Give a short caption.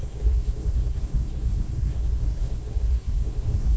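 Steady low rumble and hum with a few faint steady tones, and no voices: the background noise of the room and recording.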